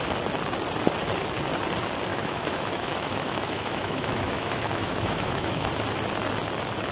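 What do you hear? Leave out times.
Rough sea waves breaking and washing over a rocky shore in rain.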